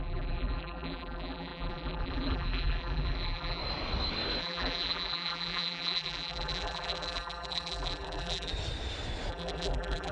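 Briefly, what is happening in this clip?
Boeing 727 jet engines running on landing approach.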